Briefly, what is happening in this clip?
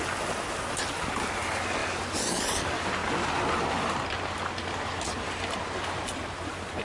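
A man slurping seafood ramen noodles.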